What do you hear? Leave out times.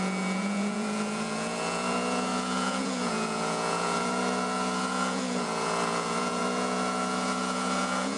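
A 2010 Kawasaki Ninja 250R's parallel-twin engine accelerating through the gears.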